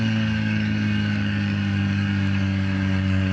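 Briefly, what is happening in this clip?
1968 Honda CB350 parallel-twin engine running hard under race load.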